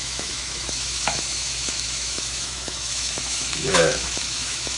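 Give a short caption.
Shrimp sizzling in melted butter in a cast-iron skillet as they are laid into the pan: a steady hiss with many small crackles and a few sharper clicks.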